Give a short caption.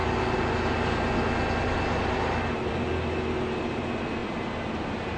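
Ikarus 280 articulated bus's diesel engine and ZF Ecomat automatic gearbox running under way, heard from inside the bus.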